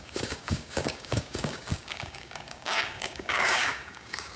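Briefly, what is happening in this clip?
Hands handling and opening plastic toy containers over a tray of slime: irregular bursts of crinkling and rustling with small clicks, separated by quiet gaps.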